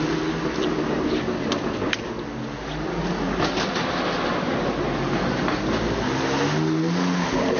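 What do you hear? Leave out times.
Two BMW M4s' twin-turbo straight-six engines revving and accelerating away, one after the other, the engine note climbing again and again with each pull.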